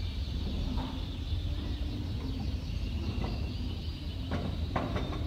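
Many caged songbirds chirping and twittering at once, a faint steady high chatter with a few sharper calls near the end, over a low steady rumble.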